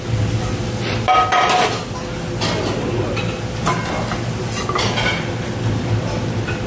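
Stainless steel frying pans clanking on a stovetop: one loud ringing metal clank about a second in as a pan is handled, then lighter taps and scrapes of a metal spatula in the pan, over a steady low hum.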